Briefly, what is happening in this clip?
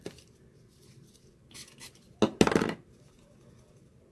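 Makeup brush being cleaned in a brush cleaner on a desk.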